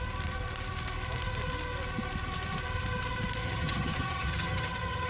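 Burning forest undergrowth and dead branches crackling, with sharp pops scattered throughout. Underneath is a steady whine of several tones, which cuts off at the very end.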